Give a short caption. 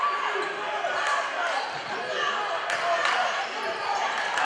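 A basketball bouncing on a hardwood gym floor as it is dribbled, with short squeaks of sneakers on the court and voices in the gym.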